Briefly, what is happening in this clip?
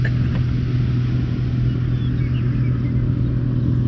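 A steady low mechanical hum.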